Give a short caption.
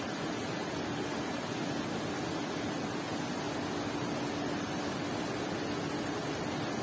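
Floodwater rushing down a dam spillway chute from an open gate, heard from the spillway's edge: a loud, steady, unbroken rush of water.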